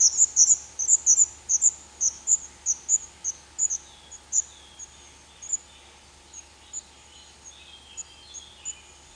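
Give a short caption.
Black redstart nestlings begging.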